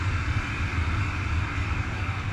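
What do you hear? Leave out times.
Wind rushing over the camera microphone in paraglider flight.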